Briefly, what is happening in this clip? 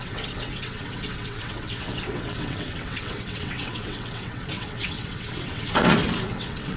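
Hose water spraying steadily onto a wet dog and into a stainless-steel grooming tub as the coat is rinsed.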